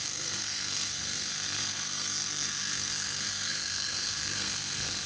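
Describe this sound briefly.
Electric-motor grinding wheel regrinding a motorcycle camshaft's cam lobe, a steady loud grinding hiss, as the lobe is reprofiled for a 6 mm valve lift.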